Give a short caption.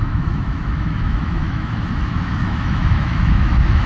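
Wind and road rumble picked up while riding slowly on a small electric personal vehicle over pavement.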